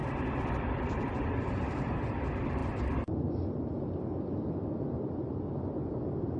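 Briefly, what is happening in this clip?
Lava fountain of an erupting volcano, a steady rushing noise over a deep rumble.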